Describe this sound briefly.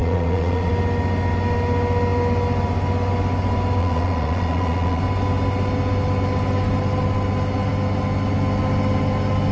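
DAF DB250 Lowlander double-decker bus heard from inside the cabin at speed: a deep engine drone under a loud whine from the axles, the whine slowly rising in pitch as the bus gathers speed.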